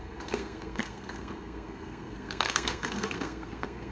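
Small plastic toy pieces and packaging being handled: a couple of light clicks, then a short burst of crinkling and clicking about two and a half seconds in.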